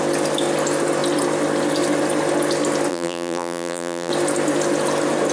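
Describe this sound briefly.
Aquarium filter running: a steady trickle and bubbling of water with a low, even hum from its pump underneath.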